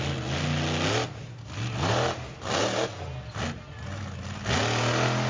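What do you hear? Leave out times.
Monster truck engine revving hard in repeated bursts, its pitch climbing and dropping several times as the truck is driven on the dirt track.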